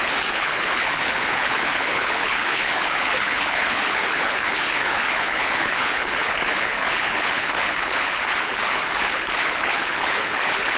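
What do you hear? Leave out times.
A large audience applauding in a hall, bursting in as the last sung note ends.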